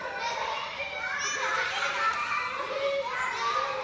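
A group of young children playing excitedly, their high voices overlapping throughout.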